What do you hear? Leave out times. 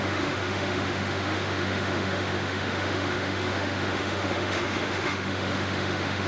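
Truck-mounted borewell drilling rig running steadily: a constant low drone from its engine and air compressor under a loud hiss of compressed air blowing muddy water up out of the borehole.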